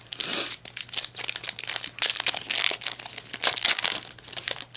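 Foil booster-pack wrapper of a Yu-Gi-Oh Mega Tin 2014 pack crinkling with many sharp crackles as it is handled and torn open.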